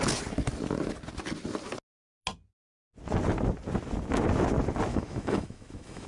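Rustling and irregular clicking as plastic packs of broadheads in a cardboard carton are handled. After a short gap, from about two and a half seconds in, a flag flaps and snaps in strong wind, fading near the end.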